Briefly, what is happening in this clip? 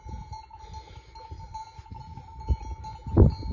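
Bells on a flock of sheep clinking as the animals walk and graze, over a steady high ringing tone and low rumbling.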